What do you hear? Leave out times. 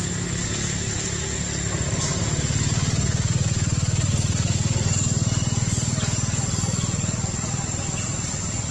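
Engine of a passing motor vehicle.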